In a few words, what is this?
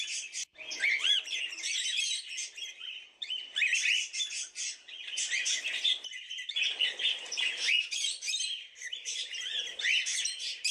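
cockatiel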